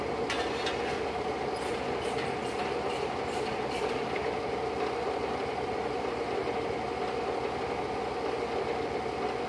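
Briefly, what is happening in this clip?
Press brake running with a steady mechanical hum while a steel sheet is bent, broken by three loud metallic clanks.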